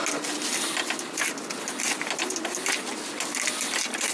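Fingers rubbing cold butter into almond flour in a plastic mixing bowl: irregular scratchy clicks and rustles of the sandy, clumpy mixture and fingertips scraping the bowl.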